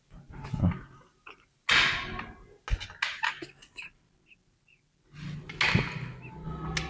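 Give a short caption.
Metal knife and fork clinking and tapping on small ceramic plates and a bowl as food is cut: a scatter of short, sharp clicks and knocks with pauses between them.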